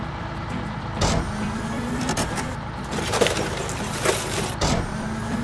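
Heavy vehicle engine running, its pitch rising twice as it revs, with several knocks and clatters of junk being shoved by a wheel loader's bucket.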